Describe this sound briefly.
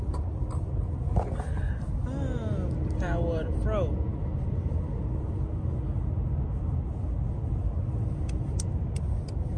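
Steady low rumble of road and engine noise inside a moving car.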